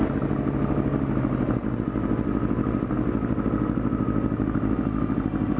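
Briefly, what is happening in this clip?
Motorcycle engines idling steadily, heard close to the rider.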